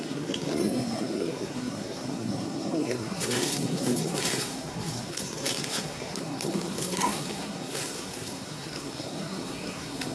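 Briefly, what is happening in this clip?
Dry dead leaves rustling and crackling in scattered bursts as a macaque picks through the leaf litter with its hand, over a steady low background noise.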